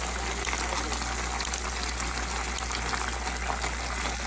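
Pumpkin pieces simmering in their own sugary liquid in a pot, a steady bubbling crackle, with a few soft clicks about a second apart as a silicone spatula works the pot. A steady low hum runs underneath.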